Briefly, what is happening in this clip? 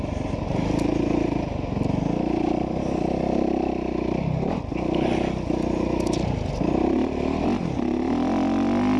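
Motocross dirt bike engine under hard riding, revving up and falling back again and again as the throttle opens and closes.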